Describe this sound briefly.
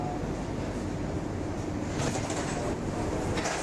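Metro train heard from inside the car as it slows into a station.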